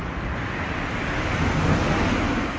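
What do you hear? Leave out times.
Chiba Urban Monorail suspended train passing.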